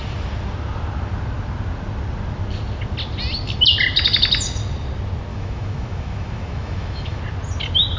Mitte, Berlin, Germany - nachtigall in der gartenstraße
eine nachtigall am spielplatz gartenstraße, a nightingale at playground, gartenstraße
25 April, ~21:00